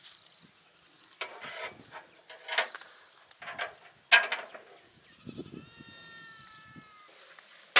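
Metal tongs clinking and scraping against the grate and drum of a barrel grill, several sharp knocks, the loudest near the end. About five and a half seconds in, a single drawn-out animal bleat lasting over a second, falling slightly in pitch.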